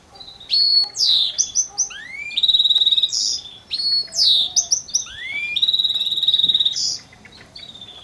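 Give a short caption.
Caged goldfinch mule, a goldfinch × canary hybrid, singing its brains out: loud phrases of rising sweeps and fast, held trills, repeated again and again with short breaks between them.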